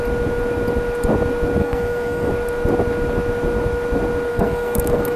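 Screwdriver turning the screws of a small plastic device enclosure: faint irregular scrapes and clicks. They play over a steady tone that sounds like an electrical whine.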